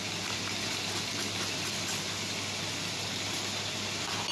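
Onions sizzling steadily as they saute in a frying pan, with a few faint clicks and one sharp clink near the end.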